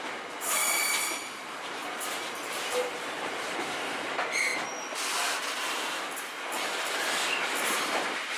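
Container wagons of a freight train rolling past, a steady noise of steel wheels on the rails, with brief high-pitched wheel squeals about half a second in and again about four and a half seconds in.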